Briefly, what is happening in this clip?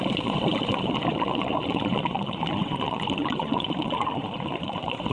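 Underwater sound of a diver breathing through a scuba regulator: a short hiss on each inhale.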